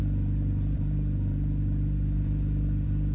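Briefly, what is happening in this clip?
A 1994 Mazda RX-7's twin-rotor 13B-REW rotary engine cold-starting.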